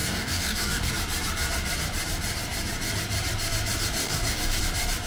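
Hand sanding with a sanding block on a repaired carbon-fibre front spoiler: quick back-and-forth rubbing strokes that keep up steadily, smoothing the repaired surface level.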